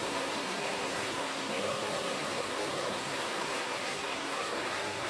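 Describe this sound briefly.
Band sawmill running in the cut through a poplar log.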